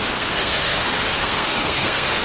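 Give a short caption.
Compressed air from a Craftsman 6-gallon pancake compressor tank hissing steadily out through the air hose, bleeding the tank pressure down to 20 PSI before storage.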